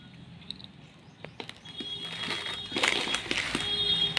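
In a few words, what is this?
rice bag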